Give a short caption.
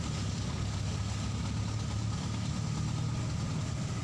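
A vehicle engine running steadily, heard from inside the vehicle with its side open to the street, over a hiss of tyres on the wet road.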